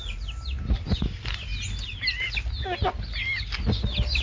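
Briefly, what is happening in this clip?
A flock of young chickens and chicks peeping constantly, with many short, shrill, falling cheeps and a few lower clucks as they forage. A low rumble runs underneath, with a few sharp knocks.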